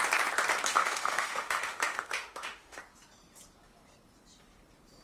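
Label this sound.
audience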